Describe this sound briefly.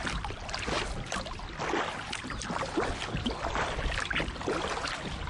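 Kayak paddling: many short, irregular splashes and drips of water from the paddle strokes over a steady low rumble.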